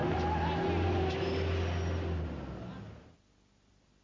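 A car engine running close by, with voices in the background. The sound fades out a little over three seconds in, leaving near silence.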